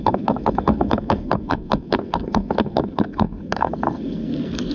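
Rapid, even chopping knocks of a knife on a wooden cutting board, about four to five strokes a second, stopping about four seconds in.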